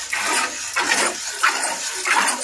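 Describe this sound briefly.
Cow being milked by hand.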